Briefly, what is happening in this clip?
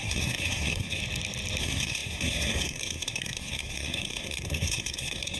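Suzuki GSX-R 1000 sportbike riding on a wet road, heard from its onboard camera. Heavy wind rush and rain-spray crackle cover the mic.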